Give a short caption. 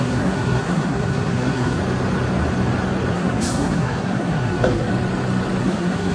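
A large vehicle engine running steadily at a constant speed, from a truck or heavy machine.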